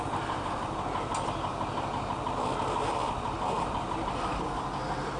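A vehicle engine idling steadily.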